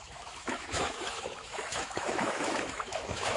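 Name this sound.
water splashing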